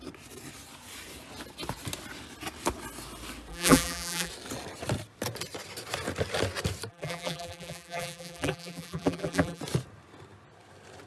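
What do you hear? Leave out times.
Cardboard shipping box being opened and its contents handled by hand.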